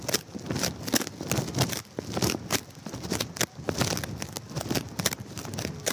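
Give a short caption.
Wind buffeting the microphone of a phone duct-taped to a flying kite, with irregular crackling knocks and rustling.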